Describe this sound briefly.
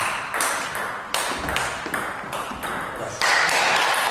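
Table tennis rally.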